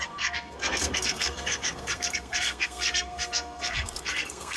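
Ducks quacking in quick, repeated calls, several a second, with a single knock right at the start.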